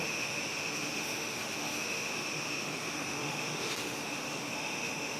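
Steady, high-pitched chorus of night insects chirping without a break, with one faint click about three and a half seconds in.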